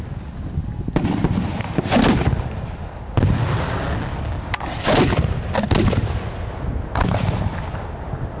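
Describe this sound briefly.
Aerial fireworks shells fired from 3-, 4- and 6-inch mortars, heard from beside the mortar racks.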